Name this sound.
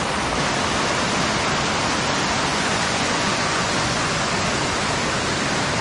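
river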